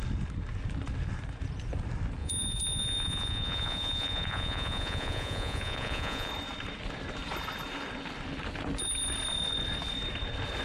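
Mountain bike rolling fast down a dirt and rock trail: tyres crunching and rattling over loose ground, with wind buffeting the helmet camera's microphone. A high, steady whine comes in sharply about two and a half seconds in and again about eight and a half seconds in.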